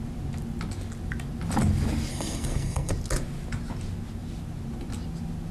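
Computer keyboard typing: a short run of faint key clicks, the loudest about one and a half seconds in and again about three seconds in.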